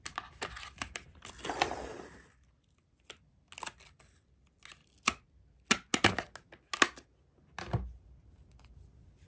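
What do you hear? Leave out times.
Tape being peeled and pulled off and paper and cardboard being handled: soft rustles and scratchy tearing.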